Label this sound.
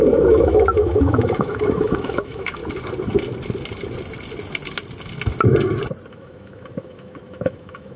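water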